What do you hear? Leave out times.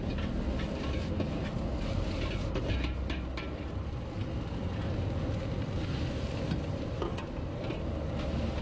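Fried rice being stir-fried in a wok: a metal ladle repeatedly scraping and clinking against the wok over steady sizzling.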